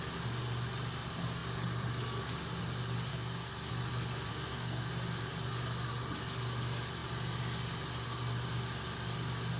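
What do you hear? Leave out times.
A small electric motor whirring steadily, with a constant hiss of rushing air and a low hum that holds level throughout.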